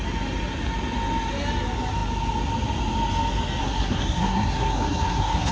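CRRC DE-Hybrid diesel-electric shunting locomotive running slowly past, a steady whine over a low rumble; the whine drops in pitch near the end as it goes by.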